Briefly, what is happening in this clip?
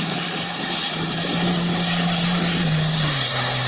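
Cummins 12-valve inline-six diesel in a pickup held at high revs during a burnout, with the rear tyres spinning on the pavement.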